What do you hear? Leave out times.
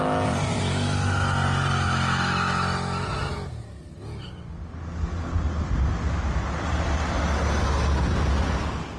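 Car engines at a car show as cars drive out.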